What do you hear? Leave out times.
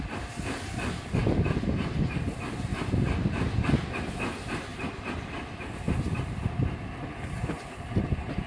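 LNER A4 Pacific steam locomotive 60009 'Union of South Africa' running under way, with steady rhythmic exhaust beats over a continuous hiss of steam and the rattle of the train on the rails.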